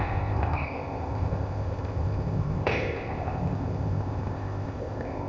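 Two sharp clicks about three seconds apart from hand pliers working on the cable's wire ends, over a faint low hum.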